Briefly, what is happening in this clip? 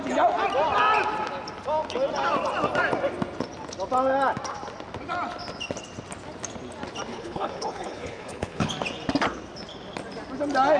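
Futsal game in play: players calling and shouting to one another in scattered bursts, with the short thuds of the ball being kicked and bouncing on the hard court.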